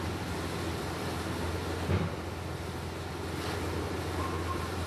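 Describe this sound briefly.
A steady, low mechanical hum of a running motor or machine.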